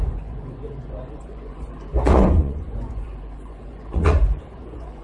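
Three dull thumps about two seconds apart, the middle one loudest.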